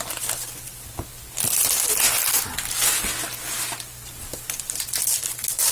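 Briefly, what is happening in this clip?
Crinkly wrappers of Topps Heritage baseball card packs being torn open by hand and the cards handled: irregular crinkling, with a few louder sharp rips scattered through it.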